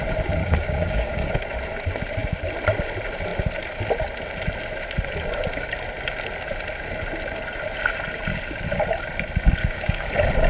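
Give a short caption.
Underwater ambience through a GoPro's waterproof housing: muffled water movement and gurgling, with a faint steady hum and scattered sharp clicks.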